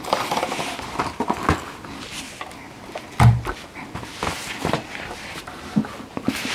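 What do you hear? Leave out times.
Hands handling a die-cast model bus and its cardboard box and insert: scattered rustles, scrapes and light clicks.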